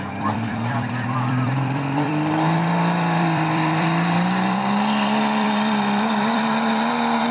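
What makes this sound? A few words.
diesel truck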